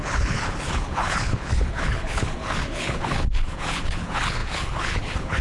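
Blackboard duster wiping chalk off a blackboard in repeated back-and-forth strokes, about two swishes a second, over a steady low rumble.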